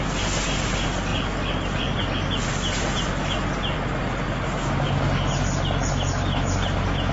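Birds calling outdoors: a steady run of short, high chirps repeated several times a second, joined about two-thirds of the way in by a quicker series of even higher chirps. A low steady hum rises in level about halfway through.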